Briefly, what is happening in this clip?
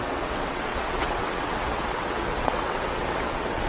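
A steady, high-pitched chorus of insects drones without a break, over the even rush of a mountain stream in the valley.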